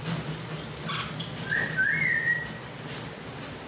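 A pet parrot whistling: a short whistled phrase of two notes, each sliding up then down, a little under two seconds in, with faint scattered clicks around it.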